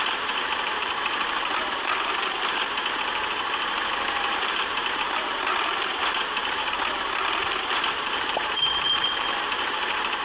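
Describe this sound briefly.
A motor running steadily with an engine-like drone as a DIY mini tractor works, pulling a chained block through soil.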